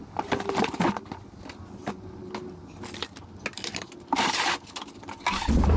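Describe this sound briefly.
Metal bike rack parts and hardware clinking and clattering as they are handled and moved, with plastic packaging and cardboard rustling.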